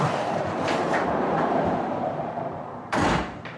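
Street-entry door swinging shut with one loud thud a little over two and a half seconds in. It cuts off the steady background hiss of street noise coming through the open doorway, so it is much quieter afterwards.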